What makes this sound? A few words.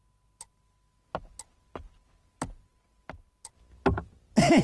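clock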